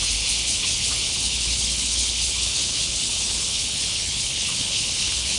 Dongyan, Sanxia Dist., New Taipei City - Cicada sound
Cicada, traffic sound, Zoom H2n MS+XY